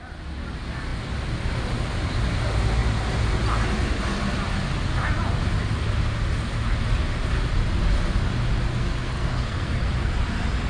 瑠公公園, Xindian District, New Taipei city - Chat
A few old people in the chat, Traffic Noise, Zoom H4n+ Soundman OKM II
New Taipei City, Taiwan, 28 June 2012